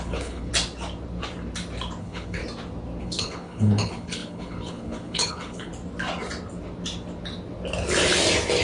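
Metal spoons clicking and scraping against bowls as cold soup is eaten, with a soft low thump about halfway through and a rush of noise lasting about a second near the end.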